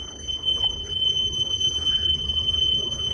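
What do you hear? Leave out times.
Fire alarm control panel's trouble buzzer sounding one steady high-pitched tone: the panel is signalling a trouble condition after its smoke detector power fuse was pulled.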